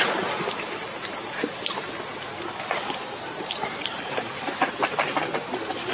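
Outdoor tropical ambience: a steady high-pitched insect drone, with scattered soft clicks and rustles.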